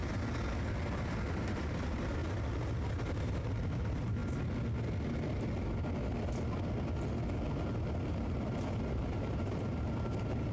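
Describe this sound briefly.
Steady rushing rumble inside the Shanghai Maglev train's passenger cabin at speed, heaviest in the deep low end, with a faint steady whine above it.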